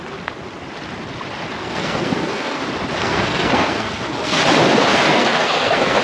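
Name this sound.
waves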